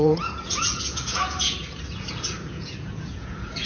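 A brief, loud pitched call right at the start, then small birds chirping several times over a steady low background.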